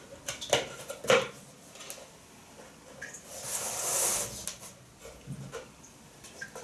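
A plastic jug of cake batter and its lid handled on a kitchen table: two light knocks about half a second in, a longer rustling scrape around three and a half seconds in, then a few small clicks.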